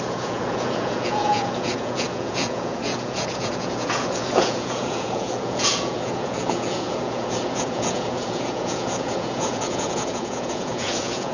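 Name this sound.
pen on paper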